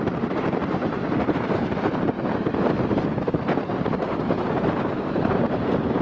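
Steady rushing noise of wind on the microphone, over the rumble of jet airliners taxiing.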